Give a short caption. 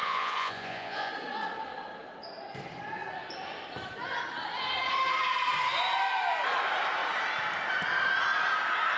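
Live volleyball game sound in a gymnasium: many voices shouting and cheering, with sharp smacks of the ball being hit and landing.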